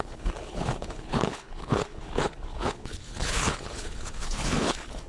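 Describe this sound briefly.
Close-up chewing of mouthfuls of ice: hard crunches following one another rapidly and without a break, bite after bite.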